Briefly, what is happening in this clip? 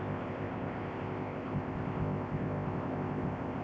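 Steady rush of interstate highway traffic mixed with wind on the microphone.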